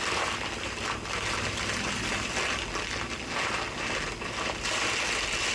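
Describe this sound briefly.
Plastic wrapping of a small treat bag crinkling and rustling as it is handled and opened, with a few louder crackles now and then.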